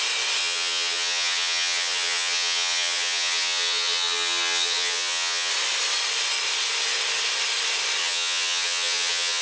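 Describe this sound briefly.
Angle grinder with an abrasive disc grinding cast iron at the edge of a stove door.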